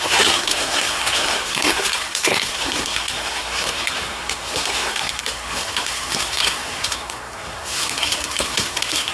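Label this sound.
twigs snapping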